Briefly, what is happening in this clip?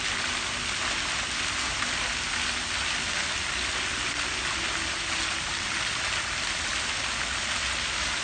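Small fountain jets splashing into a pond.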